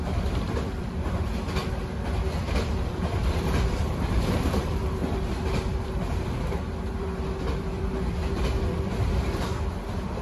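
JR West 113-series motor car heard from inside the cabin, running along the line: low rumble of wheels and running gear under the floor, with a steady whine from the MT54 traction motors and gearing that grows stronger partway through. Repeated clicks of the wheels over rail joints run through it.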